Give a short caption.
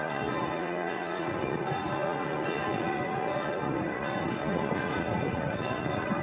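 Church bells of Paderborn Cathedral and the Marktkirche ringing together in a full peal, many bells of different pitches struck over and over and overlapping without a break.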